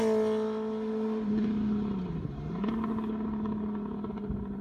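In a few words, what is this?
motorcycle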